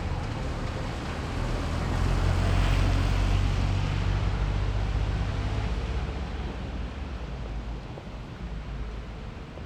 Berlin: Vermessungspunkt Friedelstraße / Maybachufer - Klangvermessung Kreuzkölln ::: 14.08.2010 ::: 12:29
14 August 2010, 12:29